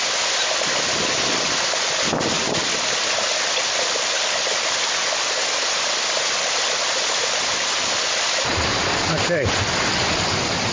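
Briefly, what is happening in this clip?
Steady hissing outdoor background noise.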